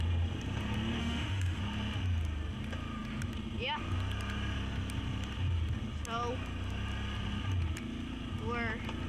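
Can-Am Outlander ATV engine running under way on a snowy trail, its note swelling and easing as the throttle changes. A few short rising squeals cut in over it, the loudest about three and a half seconds in.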